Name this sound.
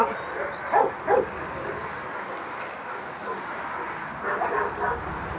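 dog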